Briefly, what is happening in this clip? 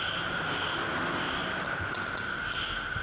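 Night insects.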